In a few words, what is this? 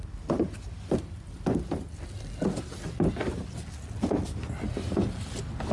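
knocks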